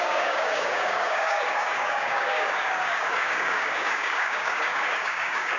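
A crowd cheering and applauding at the confirmation of side-booster separation, with a few whistles in the first few seconds. The noise of the crowd holds steady throughout.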